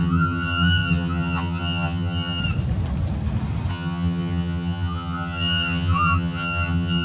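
An infant macaque gives high, whining coo calls in two bouts. Each bout is a longer call that rises and falls, then three or four short ones. A steady low background noise runs underneath.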